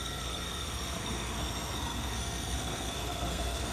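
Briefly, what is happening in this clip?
Factory production-line machinery running with a steady low hum and a slowly falling whine.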